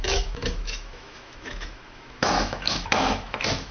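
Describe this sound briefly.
Bosch jigsaw motor running in a few short runs as it cuts plywood, with clicks and knocks of wood and tools being handled between the runs.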